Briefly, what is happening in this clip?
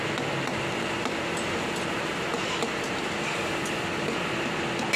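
Slotted metal spoon scraping and clinking against a steel karahi as the lamb curry is stirred, over a steady rush from the high-flame gas burners.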